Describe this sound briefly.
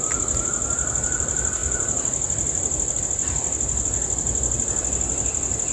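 Steady high-pitched insect trill with a fast, even pulse.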